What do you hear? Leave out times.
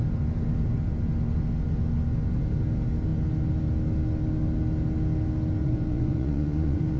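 Jet airliner engines heard inside the cabin during the climb after takeoff: a loud, steady rumble with a steady low hum whose tone slowly swells and fades.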